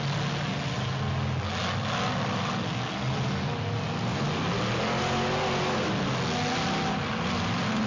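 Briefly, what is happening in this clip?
Demolition-derby pickup truck engines revving hard, their pitch climbing and falling over and over as the trucks push and ram one another.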